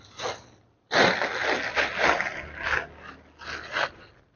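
A fabric handbag being handled and put down on a desk: dense rustling and scraping of cloth and plastic starting about a second in and lasting about three seconds, with a short knock near the end.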